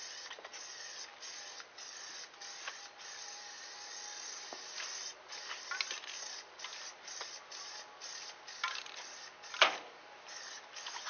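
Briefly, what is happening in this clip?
Aerosol spray paint can hissing in a long series of short bursts with brief breaks as paint is sprayed.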